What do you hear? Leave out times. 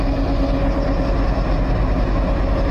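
WDG3A diesel locomotive's engine running with a steady, loud hum and heavy rumble.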